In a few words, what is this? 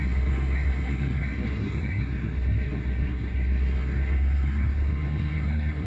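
train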